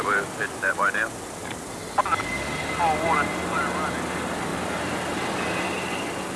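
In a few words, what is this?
car engine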